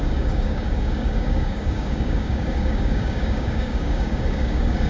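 Steady low rumble of a car driving at motorway speed: road and tyre noise with the engine underneath, even and unbroken.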